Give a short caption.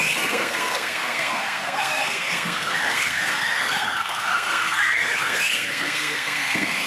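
Radio-controlled UTVs racing on a concrete floor, their motors whining in a pitch that keeps rising and falling with the throttle over a hiss of tyres.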